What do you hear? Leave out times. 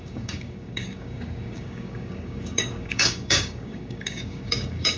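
Cutlery clinking against a glass dinner plate during a meal: about ten sharp, separate clinks scattered irregularly.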